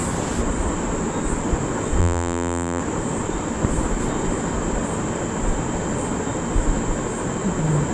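Insects singing: a steady high-pitched drone with a faint regular pulse, over low background noise.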